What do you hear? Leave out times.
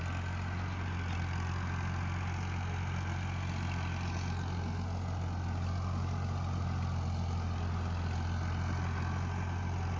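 Farm tractor's diesel engine running steadily under load while it pulls a rotary tiller through the soil.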